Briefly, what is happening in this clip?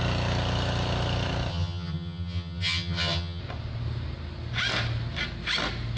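Small gasoline engine of a portable water pump running steadily, pumping water through a hose to jet a wooden dock post into the sandy lake bottom.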